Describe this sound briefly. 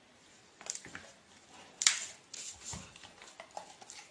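Golden retrievers making short, soft whines amid scattered clicks and taps.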